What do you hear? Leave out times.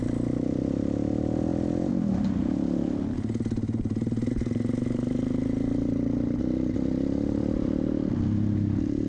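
A 190cc single-cylinder four-stroke pit bike engine runs under load while ridden. Its pitch repeatedly climbs as it accelerates and drops back at each gear change or roll-off of the throttle.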